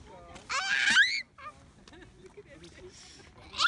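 A young girl's high-pitched shriek as a deer eats from her hand, with a second, shorter rising squeal near the end.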